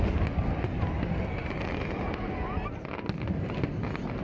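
Aerial fireworks display: a continuous low rumble of shell bursts with irregular sharp cracks.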